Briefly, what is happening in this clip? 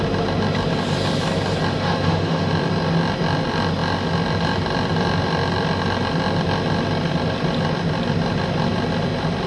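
A vehicle's engine running steadily while driving, heard from on board along with road noise.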